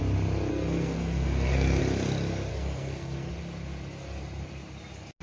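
Suzuki Karimun Estilo's 1.1-litre fuel-injected engine running, swelling to its loudest about two seconds in and then easing back.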